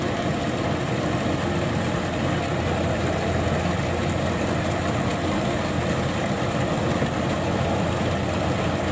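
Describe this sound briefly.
Kubota DC-105X rice combine harvester running steadily under load as it cuts and threshes rice, its diesel engine and machinery making a loud, even din with no let-up.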